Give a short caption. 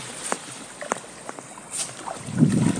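Water splashing and lapping against a small boat being paddled or poled, with scattered sharp splashes and knocks.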